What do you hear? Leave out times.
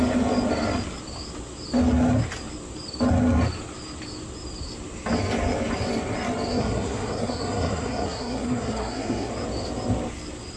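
Homemade robot platform's electric wheel motors humming as its hard wheels rumble over wooden deck boards, in starts and stops.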